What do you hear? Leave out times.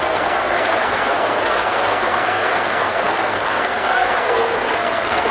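A large audience applauding steadily, with voices calling out over the clapping, on an old newsreel soundtrack.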